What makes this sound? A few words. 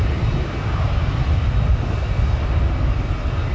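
jet engine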